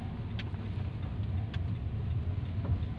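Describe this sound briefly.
Road noise inside a moving car's cabin.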